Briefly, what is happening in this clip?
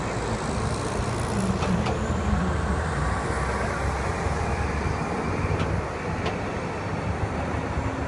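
Steady highway traffic: cars and trucks passing on the turnpike, with tyre and engine noise.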